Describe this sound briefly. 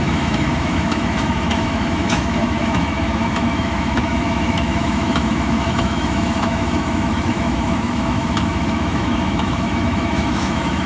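Sweet potato balls deep-frying in a wok of hot oil over a gas burner: a steady sizzle under a steady hum, with a few sharp clicks of the steel ladle against the wok.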